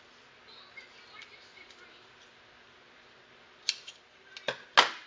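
Scissors cutting masking tape: a few sharp snips about four seconds in, then one loud snip about five seconds in, with faint handling rustle before them.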